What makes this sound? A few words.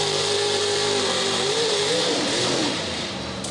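truck engine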